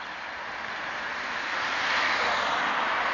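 A road vehicle passing by, its tyre and engine noise swelling to a peak about two seconds in and starting to fade near the end.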